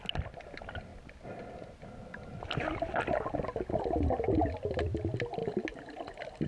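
Underwater water noise: gurgling with scattered sharp clicks, swelling into a louder gurgle from about three to six seconds in.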